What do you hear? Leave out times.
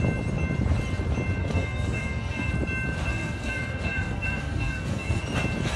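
Long freight train of pipe-loaded flatcars rolling steadily past, its wheels rumbling and clacking on the rails, with wind buffeting the microphone.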